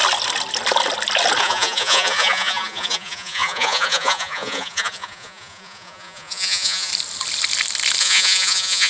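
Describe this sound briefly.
Water splashing and sloshing in a bowl as hands rub and wash freshly cleaned eels.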